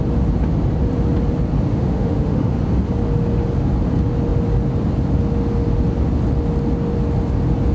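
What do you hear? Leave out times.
Steady cabin noise of an Airbus A321neo on final approach, heard inside the cabin at a window seat over the wing: the rush of airflow and the drone of its Pratt & Whitney PW1100G geared turbofan engines.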